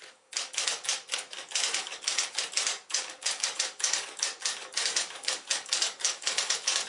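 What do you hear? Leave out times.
Early Smith-Corona Coronet electric typewriter being typed on: a fast, steady clatter of keystrokes.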